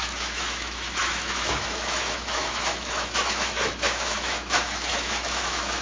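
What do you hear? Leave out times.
Plastic zip-lock bag crinkling and rustling in irregular crackles as hands knead chicken wings in a liquid marinade inside it.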